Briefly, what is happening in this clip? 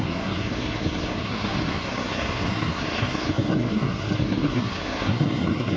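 Small engine of a homemade band sawmill running steadily while its band saw blade cuts through a pine log.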